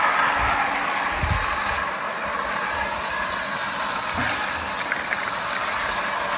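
A pump running steadily, test-pumping water from a freshly driven Abyssinian well point, with a few low thumps on the microphone.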